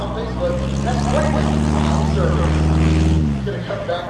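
Piper Super Cub's engine and propeller at high power close by, a steady drone whose pitch drops and fades about three and a half seconds in as the plane goes past.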